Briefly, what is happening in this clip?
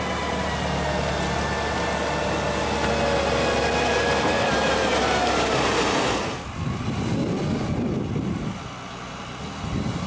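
HUDDIG 1260C backhoe loader's diesel engine revving up and working hard under load as the machine ploughs through deep mud, with a few knocks.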